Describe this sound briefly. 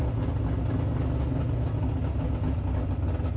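Drag-race Chevrolet Vega's engine heard from inside the caged cockpit.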